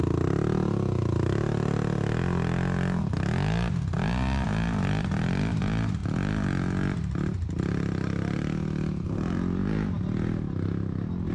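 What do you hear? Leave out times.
Off-road dirt bike engines running and revving up and down again and again on a rocky climb.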